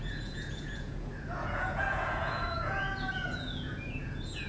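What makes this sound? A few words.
rooster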